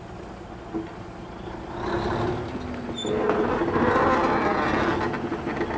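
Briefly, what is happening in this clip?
Empty flat wagons rolling slowly over a level crossing, their wheels clicking over the rail joints.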